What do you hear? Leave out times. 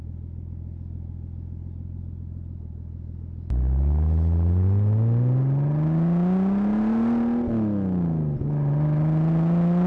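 Exhaust of a turbocharged RB25DET Neo straight-six in an R31 Skyline, heard close from a rear-mounted mic. It drones steadily at cruise.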